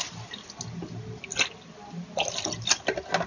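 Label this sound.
pouring liquid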